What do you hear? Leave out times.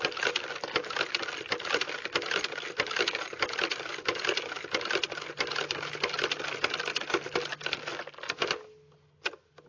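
Breda M37 feed strip loader being worked: a few light clicks.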